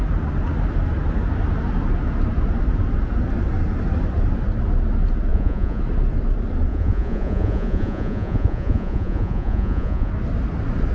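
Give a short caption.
Steady city street traffic: road vehicles running past with a constant low rumble.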